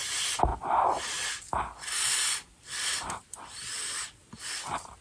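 Short puffs of breath blown through a drinking straw onto wet pour paint, about one a second, pushing the paint to open up the cells. A sharp click about half a second in.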